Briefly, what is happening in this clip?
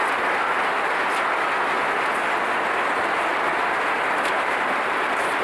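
Large audience applauding steadily, a dense, even sound of many hands clapping.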